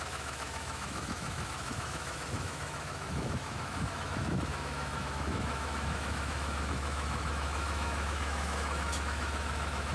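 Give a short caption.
Lamborghini Champion 150 tractor's diesel engine running.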